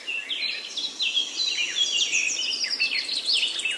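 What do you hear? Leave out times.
Small birds singing.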